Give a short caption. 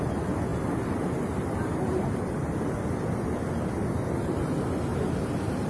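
White water rushing and splashing over boulders in a rocky stream cascade, a steady unbroken noise.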